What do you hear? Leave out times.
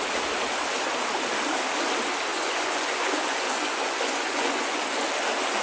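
Shallow rocky creek running: a steady, even rush of water over stones.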